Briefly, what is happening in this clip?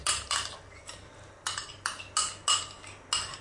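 Sharp, irregular clinks of a utensil against a dish, a dozen or so taps, as soaked gelatin is scraped out and dropped into warm milk.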